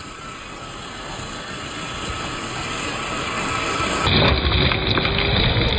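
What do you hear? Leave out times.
1/8-scale RC Ford Bronco crawler driving over loose riverbed gravel: tyres crunching and scattering stones, with a faint electric motor whine. The sound grows louder.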